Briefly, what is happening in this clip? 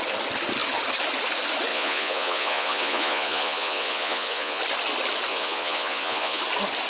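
Shallow rocky stream running over stones: a steady rush of water.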